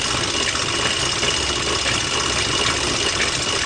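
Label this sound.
machine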